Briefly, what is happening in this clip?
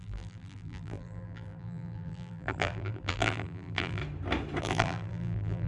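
Ratchet wrench clicking as the rear axle nut of a dirt bike is tightened.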